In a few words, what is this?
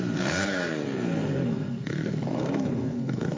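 motorcycle engine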